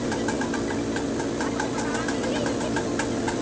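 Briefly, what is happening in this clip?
Cotton candy machine running with a steady drone as its heated head spins out sugar floss.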